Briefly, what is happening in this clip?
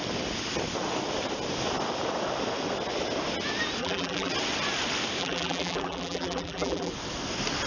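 Surf washing up the beach and foaming around the sand banks, with wind buffeting the microphone.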